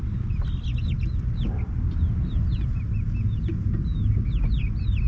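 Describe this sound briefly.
Young pullets, about eight weeks old, clucking and peeping in many short, high calls in quick succession, over a steady low rumble.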